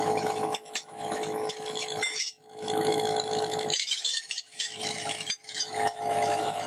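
Flat sheet-metal parts rattling, clinking and sliding along a felt-lined conveying tray, over a steady hum. The sound drops out briefly a few times.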